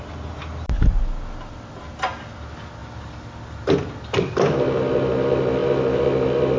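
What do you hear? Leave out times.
Light clicks and knocks of metal hardware being handled.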